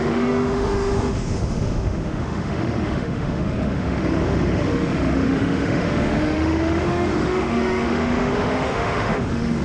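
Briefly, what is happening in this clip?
A-Hobby dirt track race car engine heard from inside the cockpit at racing speed. Its note climbs steadily.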